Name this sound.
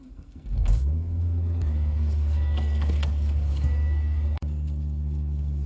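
car engine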